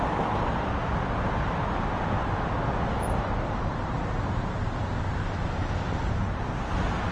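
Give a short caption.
Road traffic at a busy intersection.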